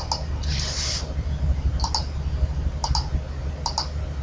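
Computer mouse button clicking, each click a quick press-and-release pair, about one every second, as points of a polygon selection are placed around an area of the image. A short soft rustle about half a second in, over a steady low hum.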